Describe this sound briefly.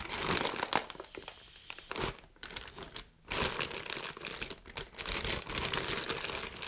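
Plastic zip-top bag of chopped hot dogs crinkling and rustling as it is shaken, opened and squeezed to push the air out.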